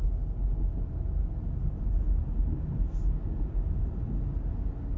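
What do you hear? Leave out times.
A car driving on wet, part-snowy roads.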